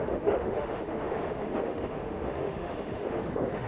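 Steady wind noise on the microphone, with a tractor engine running close by underneath it.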